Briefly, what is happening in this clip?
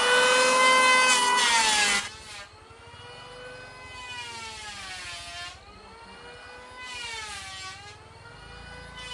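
Two-stroke chainsaw running at high revs, its pitch repeatedly sagging and recovering as it cuts into wood.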